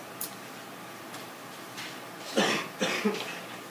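A person coughs twice in quick succession, about two and a half seconds in, over the quiet hum of a room.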